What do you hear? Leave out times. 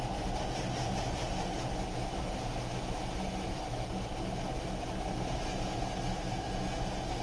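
Air Tractor 802's turboprop engine and propeller heard from inside the cockpit: a steady, unchanging drone with a constant hiss over it.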